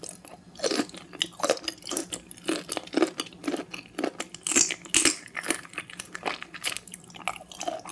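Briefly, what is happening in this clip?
Close-miked chewing and biting of raw peeled shrimp: a steady run of short, wet mouth clicks.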